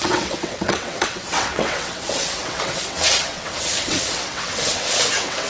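Cloth strip mop swishing back and forth across a wood-effect floor in repeated strokes, with a few sharp clicks about half a second in.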